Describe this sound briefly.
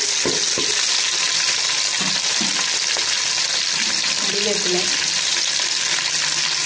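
Chopped onions and fenugreek seeds frying in hot oil in a pot: a steady sizzle, with a few light knocks along the way.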